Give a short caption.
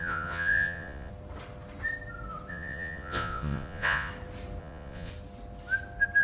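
A person whistling a slow tune in short notes, several sliding downward, in phrases with brief pauses. A few sharp clinks and knocks from kitchenware sound between the notes.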